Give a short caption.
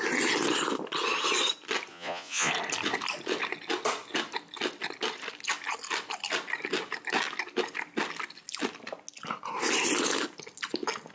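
Close-miked eating of spicy jjamppong: continuous wet chewing and mouth smacks.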